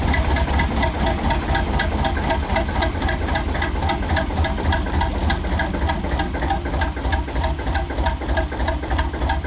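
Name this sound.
boat engine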